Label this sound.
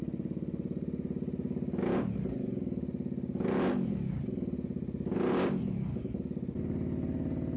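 motorcycle exhaust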